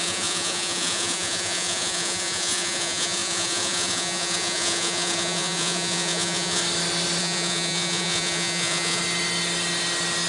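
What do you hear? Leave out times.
Horizontal band sawmill running and cutting along a large log.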